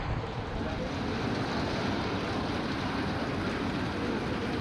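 Heavy typhoon rain and strong wind: a steady rushing noise, with wind buffeting the microphone.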